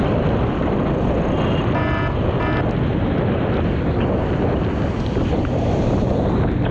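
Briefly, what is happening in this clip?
Motorcycle engine running with wind and wet-road noise on the rider's camera while riding in traffic, with a few short horn beeps.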